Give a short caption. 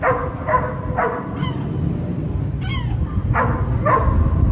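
Gulls calling.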